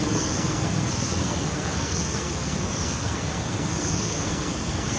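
Steady outdoor background noise with a low rumble, and a faint high chirp repeating about once a second.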